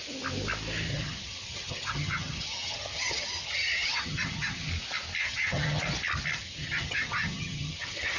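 Farmyard animals calling: a series of low, pitched calls, with short high chirps scattered between them, more of them in the second half.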